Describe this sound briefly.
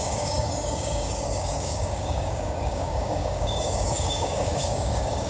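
Intermodal freight cars loaded with highway trailers rolling past, with a steady rumble of steel wheels on the rails.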